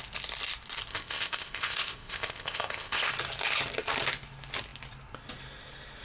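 Crinkling and tearing of a trading-card pack wrapper being opened and handled: a quick run of crackles for about five seconds, then it goes quieter.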